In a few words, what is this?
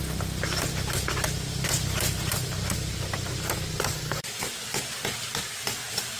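knocks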